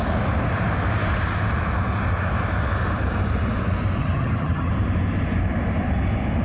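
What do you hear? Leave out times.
Boeing 737 twin jet engines at takeoff power through the takeoff roll and lift-off.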